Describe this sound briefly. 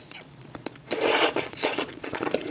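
Close-miked eating sounds of a mouthful of cheesy corn: chewing, smacking and sticky mouth clicks in a dense, irregular run.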